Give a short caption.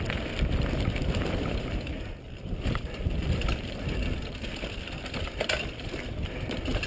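Mountain bike ridden fast down a dirt singletrack: a steady rumble of tyres on dirt and wind on the microphone, with frequent rattles and knocks from the bike as it hits bumps and roots.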